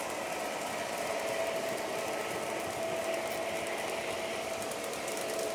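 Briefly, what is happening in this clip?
O gauge electric model trains running at track speed: a steady whir of their motors and wheels on the rails.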